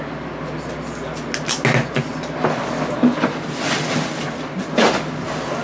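Scattered light clicks, taps and rustles of hands handling small objects on a tabletop, starting about one and a half seconds in, with the sharpest clicks about 2 and 5 seconds in.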